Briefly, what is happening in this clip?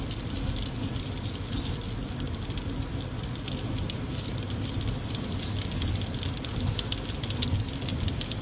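Steady road and engine rumble heard inside a moving car's cabin.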